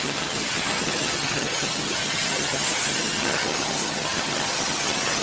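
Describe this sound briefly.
Steady rushing noise of wind on the microphone, gusting slightly, with no distinct sounds standing out.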